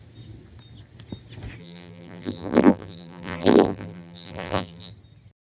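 Footsteps through grass: three loud rustling steps about a second apart, over faint bird chirps, then the sound cuts off suddenly.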